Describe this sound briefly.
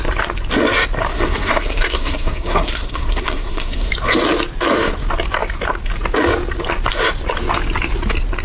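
Close-miked eating: wet chewing and mouth smacking on saucy braised pork and glass noodles.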